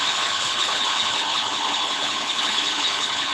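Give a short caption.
Electric belt grinder running with a steady motor hum while forged steel is ground against the abrasive belt, a loud hissing grind.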